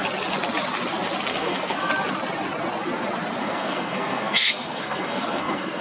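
Monk parakeet giving a single short, harsh squawk about four and a half seconds in, over steady outdoor background noise, with a few faint chirps around it.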